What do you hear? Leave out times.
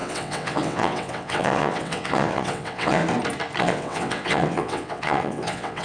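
Hydraulic engine hoist being pumped by hand to lift a heavy load: many irregular metallic clicks and clanks from the pump handle, the hooks and the rigging.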